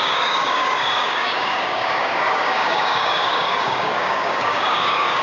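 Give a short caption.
Loud, constant din of a busy multi-court gym during volleyball play: many overlapping voices and shouts, with the thuds of volleyballs being hit.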